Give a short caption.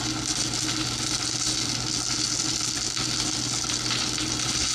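Salmon searing in oil in a hot non-stick frying pan: a steady sizzle with scattered pops and crackles.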